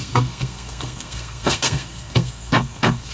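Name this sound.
insect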